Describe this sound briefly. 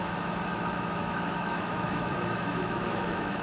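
A steady mechanical hum holding several constant tones over a background hiss.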